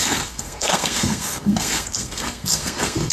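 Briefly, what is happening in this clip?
Shaved ice crunching as it is chewed and as a metal spoon scrapes and digs through it in a tray.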